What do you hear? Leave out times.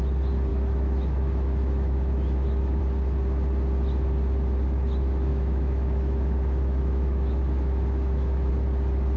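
Hitachi Zaxis 110 excavator's diesel engine running at a constant speed with the arm held still, a steady low hum and rumble with a faint steady tone above it, heard from inside the operator's cab.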